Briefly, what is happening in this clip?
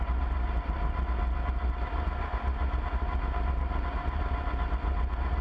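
Radio-controlled model tug's drive motor and Voith Schneider propeller gearing, heard through the hull, running with a steady whine of two tones over a low rumble.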